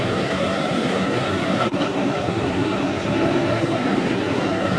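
Steady hum and hiss of kitchen background noise with a faint high tone running through it, briefly dropping out about two seconds in.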